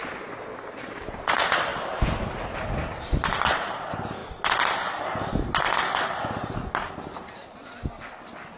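A string of gunshots, single shots and quick pairs about a second apart, with the loudest pair about four and a half seconds in and the shots thinning out towards the end.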